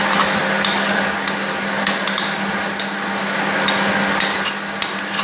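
Kitchen food processor motor running steadily as it whips eggs and sugar, with scattered light clinks of a spoon scraping soft butter off a plate.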